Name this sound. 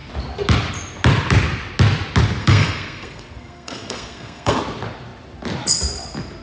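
basketball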